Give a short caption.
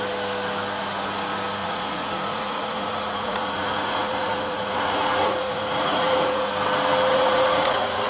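Vacuum cleaner running steadily as its nozzle is worked over a cat's fur: a constant motor whine over a rushing hiss, the whine rising slightly in pitch now and then.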